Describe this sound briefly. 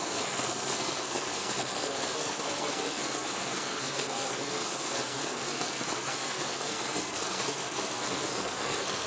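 Electric countertop blender running steadily at speed.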